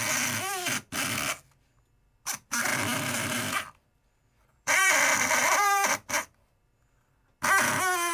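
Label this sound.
electric pick gun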